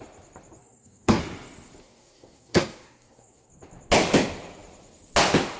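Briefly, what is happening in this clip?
Aerial fireworks going off close by.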